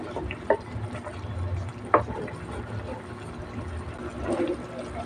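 Soy-based sauce simmering with chicken feet in a pan, bubbling softly with scattered pops, the sharpest about one and a half seconds in.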